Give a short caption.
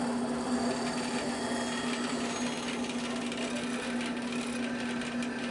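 Bandsaw running with a steady hum while its blade cuts through a workpiece.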